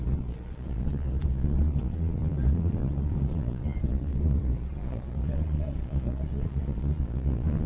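Wind buffeting the microphone: a loud, uneven low rumble throughout.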